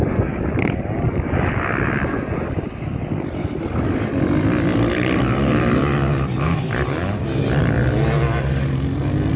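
Several motocross dirt bike engines revving up and down as the bikes race around the dirt track.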